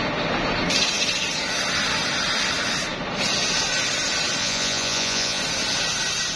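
Hand-held abrasive pressed against the inner rim of a cast truck brake drum spinning in a lathe, giving a steady hiss in two spells with a short break about three seconds in. It stops shortly before the end.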